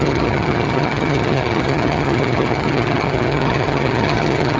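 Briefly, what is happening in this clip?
Class 31 diesel locomotive's English Electric 12SVT V12 engine idling steadily.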